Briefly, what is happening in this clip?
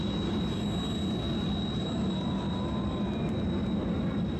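Jet noise from the Boeing E-767 AWACS's two General Electric CF6-80C2 turbofans as it climbs away in flight. It is a loud, steady rumble with a steady high-pitched whine on top.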